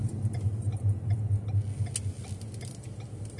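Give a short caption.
Car engine, heard from inside the cabin, accelerating away from a stop.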